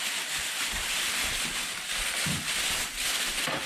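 Thin plastic grocery bags rustling and crinkling as they are handled, with a louder stretch about two and a half to three and a half seconds in.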